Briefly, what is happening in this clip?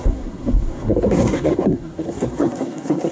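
Someone rummaging through things.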